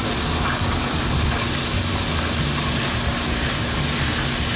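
Lemon juice sizzling and bubbling steadily in a hot pan as it reduces and thickens.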